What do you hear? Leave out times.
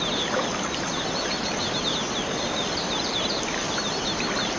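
Rainforest ambience: a steady hiss with a rapid run of small high chirps and a thin, high, steady whine.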